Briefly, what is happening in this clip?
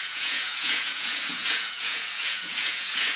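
Hobby servos of a 3D-printed humanoid robot working as it walks in short, flat-footed steps.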